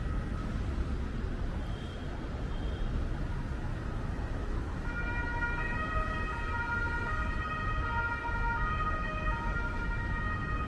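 Road traffic rumbling across a cobbled square with an emergency-vehicle siren sounding over it. The siren's held wailing tones are faint at first and grow louder from about four and a half seconds in.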